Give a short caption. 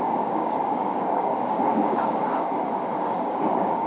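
Running sound inside a JR Kyushu 305 series electric train's motor car: a steady rumble of wheels on the track, with a few faint clicks.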